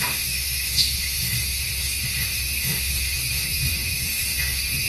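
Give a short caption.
Thin stream of tap water running into a bathtub, a steady faint hiss. A domestic cat laps at the stream, giving a few faint clicks.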